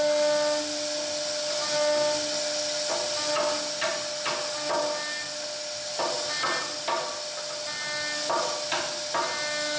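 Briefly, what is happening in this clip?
CNC router carving wood.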